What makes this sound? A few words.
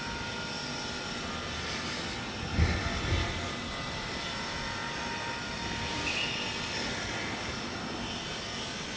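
ambience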